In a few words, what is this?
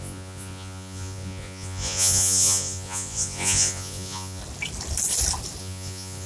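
watering can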